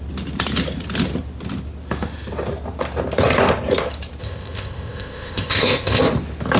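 Die-cast toy monster trucks clattering and clicking against one another as a hand rummages through a pile of them, in irregular bursts of rattles that are loudest about three and a half seconds in and again near the end.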